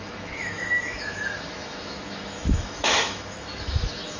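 A single sharp knock about two and a half seconds in, with a soft low thump just before it and a couple of small thumps after; birds chirp faintly in the background.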